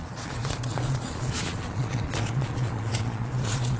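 A multi-tool blade cutting open a package: soft scratching and rustling with a few small clicks, over a steady low hum.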